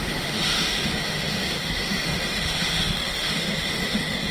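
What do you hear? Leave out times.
Wind rumbling on the microphone, a steady flickering low buffet, with a faint steady high whine under it.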